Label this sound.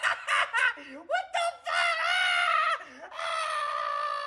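man laughing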